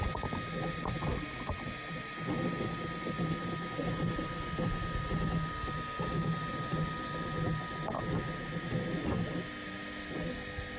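Ultimaker 3 Extended 3D printer printing: its stepper motors whir in short tones that change pitch as the print head moves, over a steady fan hum, with several sharp clicks.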